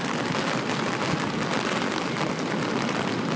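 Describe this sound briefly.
Steady rain falling, an even hiss and patter of drops with no let-up.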